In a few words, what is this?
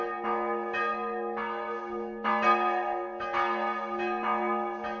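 church bell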